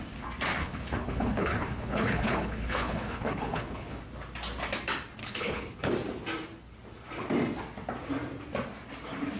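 Rustling, scraping and knocking of books being handled and a body shifting on a wooden floor, irregular throughout, with one sharp thump about seven and a half seconds in.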